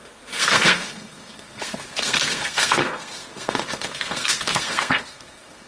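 Pages of a paper instruction manual being turned, a run of about five short papery swishes and rustles.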